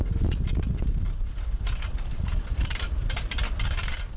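Model T rail car rolling slowly along rusty rails: a steady low rumble with irregular clicks and clunks from its flanged wheels running over the worn track, heaviest about two to four seconds in.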